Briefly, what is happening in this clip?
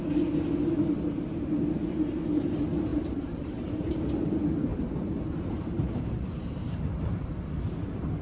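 Running noise inside a PATH PA5 railcar moving along the track.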